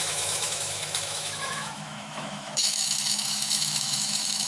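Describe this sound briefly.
Stick (arc) welding with a handheld electrode, tacking a steel tube onto a steel axle beam.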